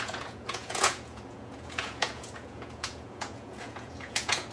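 Paper bag of pearl couscous being handled and opened: a series of short, irregular crinkles and rustles.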